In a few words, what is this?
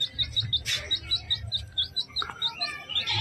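bird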